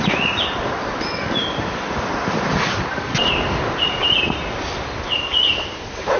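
Small birds chirping, short zigzag calls repeated every second or so, over soft rustling and patting of hands mixing flour and water into dough.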